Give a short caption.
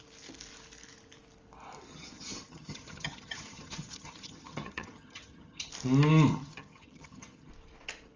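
Close-miked chewing of a peeled soy-sauce-marinated raw shrimp: soft wet mouth sounds, lip smacks and small clicks.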